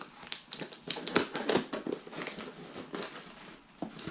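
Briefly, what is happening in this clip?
Plastic packaging and bubble wrap rustling and crinkling as a mail package is pulled open by hand, with scattered clicks and taps.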